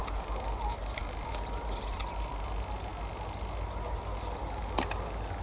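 Steady low rumble of wind and handling noise on a moving handheld camera's microphone, with a few faint clicks and a single knock about four and a half seconds in.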